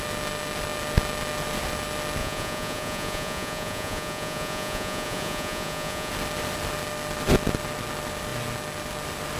Majori, Jurmala, Latvia, train EMF
listening to electric train with Soma "Ether" EMF sensor
Vidzeme, Latvija, 14 August